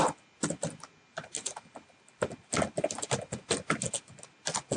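Typing on a computer keyboard: quick, irregular keystroke clicks, with a short pause about two seconds in before a denser run of keys.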